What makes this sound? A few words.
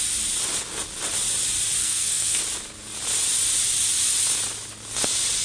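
sound installation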